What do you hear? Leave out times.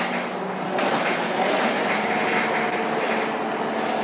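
Scania K230UB bus's five-cylinder diesel engine and ZF 6HP502C automatic gearbox pulling under acceleration, heard from inside the passenger cabin: a steady drone whose pitch slowly rises, over road noise and body rattle.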